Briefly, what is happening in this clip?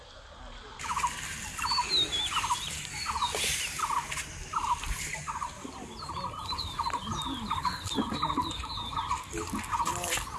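Birds calling at a rural riverside.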